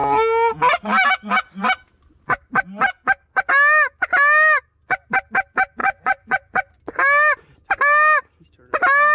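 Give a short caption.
Canada goose honks and clucks.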